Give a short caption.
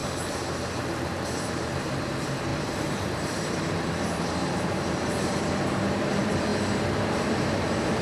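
Scania R500 truck's V8 diesel engine running as the truck drives slowly, heard from inside the cab as a steady low drone with road and cab noise.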